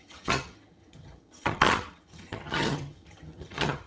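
Fillet knife slicing along a shad's backbone, the blade scraping over the bones and the plastic cutting board: about four short scraping strokes, roughly a second apart, as the fillet is cut free.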